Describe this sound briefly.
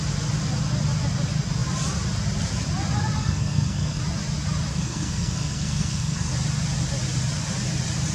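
Steady low outdoor background rumble, with a few faint short clicks scattered through it.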